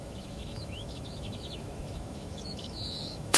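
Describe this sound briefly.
AirMaks Katran X HP .22 PCP air rifle firing through its moderator.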